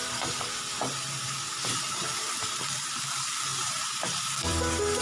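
Boneless chicken pieces with onion and green chillies sizzling as they fry in a pan of sauce, with a few light knocks.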